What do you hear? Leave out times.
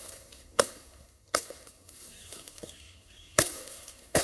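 Adler Canoe Axe chopping limbs off a fallen tree trunk.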